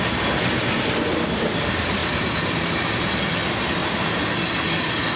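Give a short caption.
Loaded tank cars of a crude oil train rolling past at speed: a loud, steady rolling noise of steel wheels on rail, with a few faint high steady tones over it.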